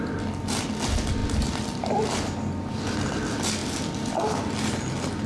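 A baby moving on all fours on a padded fabric play mat: soft scattered rustling and scuffing, with two short squeaky grunts about two and four and a half seconds in.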